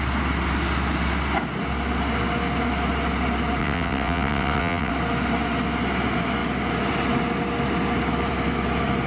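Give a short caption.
Crawler tractor's engine running steadily under load while it pulls a rotary tiller through a flooded rice paddy.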